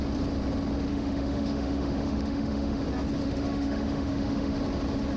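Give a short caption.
Engine cooling fan of a Volvo B7TL double-decker bus giving a steady, hoover-like drone, heard from inside the moving bus over the rumble of the engine and road. The drone holds one pitch the whole time.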